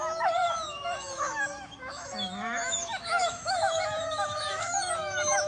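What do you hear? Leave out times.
Pack of wolves howling together close up, several long howls overlapping at different pitches.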